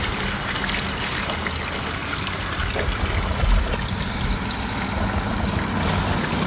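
Steady trickling and splashing of water running through a freshly installed backyard water feature, with a low rumble underneath.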